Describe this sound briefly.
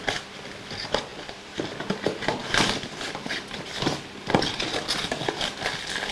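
Foil-wrapped Topps Chrome trading-card packs crinkling and rustling as they are handled and stacked, mixed with the scrape and rustle of the cardboard hobby box, in irregular crackles of varying loudness.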